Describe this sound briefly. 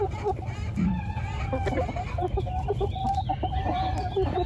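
Backyard chicken flock clucking over one another.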